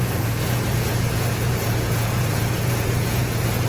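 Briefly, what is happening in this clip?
Steady low hum with an even hiss over it, unchanging throughout: background noise, with no speech.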